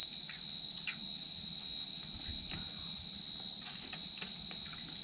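Chorus of insects such as crickets, a steady high-pitched ringing trill, with a few faint clicks beneath it.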